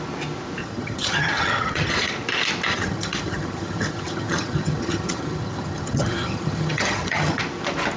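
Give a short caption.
Cooked crab leg shells being cracked and snapped apart by hand: several bursts of sharp crackles and clicks.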